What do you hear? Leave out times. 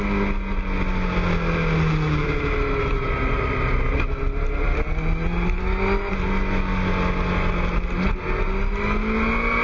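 2006 Suzuki GSX-R600's inline-four engine through a Two Brothers aftermarket exhaust, under way on a motorcycle.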